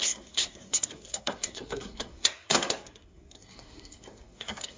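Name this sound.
ratchet wrench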